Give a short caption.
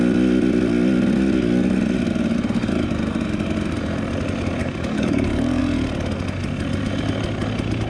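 Husqvarna dirt bike engine running under constantly changing throttle, its pitch rising and falling as the rider accelerates and backs off along the trail.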